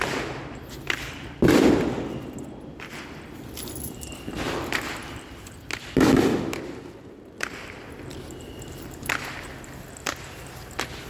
Sound effects > Natural elements and explosions
FRWKComr-Samsung Galaxy Smartphone, CU Fireworks, Whistling, Crackling, Exploding Nicholas Judy TDC
Fireworks whistling, crackling and exploding. Could also be used for battle ambience. Some distant crickets in background. Nighttime